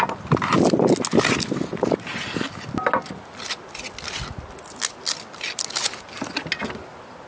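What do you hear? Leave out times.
Dry onion skin crackling and rustling as an onion is peeled by hand, with a knife scraping and cutting through raw veal on a wooden board.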